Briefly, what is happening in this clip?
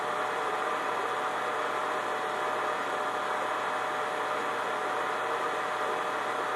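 Steady machine hum with a hiss, unchanging in pitch and level throughout, with a few steady tones running through it.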